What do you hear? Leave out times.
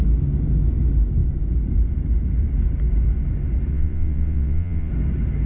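Steady low rumble of a jet airliner heard from inside the cabin, the aircraft on the ground just after landing.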